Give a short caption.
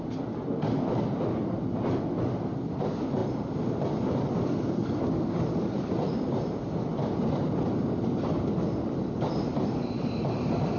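Tokyo Metro 13000-series electric train running in slowly over the points.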